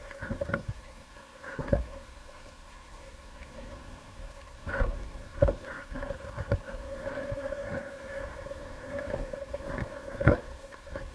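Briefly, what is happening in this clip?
Muffled underwater sound picked up through a camera housing: irregular knocks and clicks from the diver's gear and handling, over a faint steady hum.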